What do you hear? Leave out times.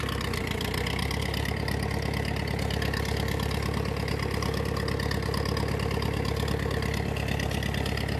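Tractor diesel engine running steadily while pulling a cage-wheel plough through a weedy field.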